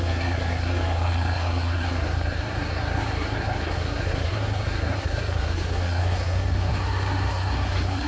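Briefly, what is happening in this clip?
BMW R1200GS motorcycle's boxer-twin engine running at low speed on a rough dirt track. The engine note rises and falls with the throttle.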